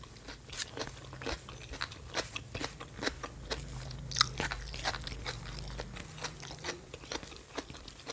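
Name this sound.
chewing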